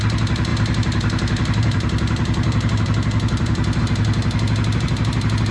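2011 Honda XR650L's air-cooled single-cylinder engine idling steadily, with a tapping from the top end. The mechanic puts the tapping down to the automatic decompressor kicking back in.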